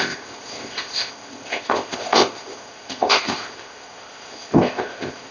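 Soft thumps and taps from a kitten jumping and batting at a hanging tinsel decoration, scattered irregularly, with the loudest about two seconds in and near the end.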